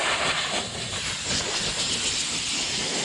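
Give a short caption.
Soda blaster spraying compressed air and baking-soda media in a steady hiss, stripping paint and rust from a steel toolbox.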